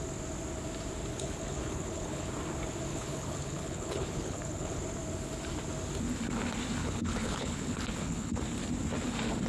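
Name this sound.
vegetation rustling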